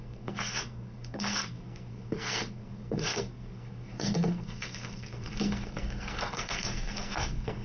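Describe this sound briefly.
Trading-card pack wrappers being torn open and crinkled by hand: repeated short rips and rustles, with longer crinkling stretches now and then.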